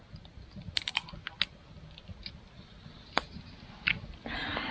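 Scattered light clicks and ticks from cooking at a small wood-burning tent stove: a quick cluster about a second in, single ticks after, then a soft steady hiss that starts near the end.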